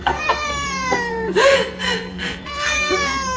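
Domestic tabby cat meowing: two long, drawn-out meows that slide down in pitch, with short meows between them.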